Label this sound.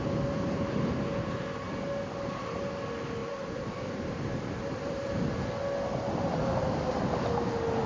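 warning siren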